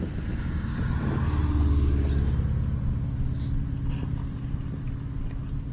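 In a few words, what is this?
engine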